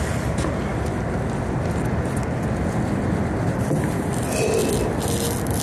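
Steel crucible tongs clicking lightly against a graphite crucible of molten aluminium, a couple of single clicks over a steady background hiss. Near the end comes a short hissing, scraping noise as the pour into the steel mold begins.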